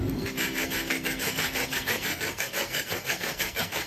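Lemon being zested on a flat metal hand grater: quick, even rasping strokes, about seven a second, starting about half a second in.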